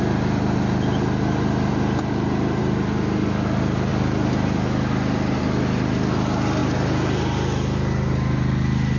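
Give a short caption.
John Deere D140 riding mower's engine running steadily at a constant speed.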